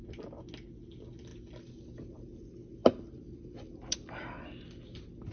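A person sipping a drink and swallowing, over a steady low hum. A single sharp click comes about two and a half seconds in, and a fainter one about a second later.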